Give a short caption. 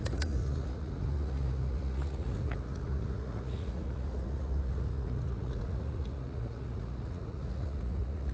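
Wind buffeting the microphone, a steady, gusty low rumble, with a few faint clicks as the angler handles the hook and reel.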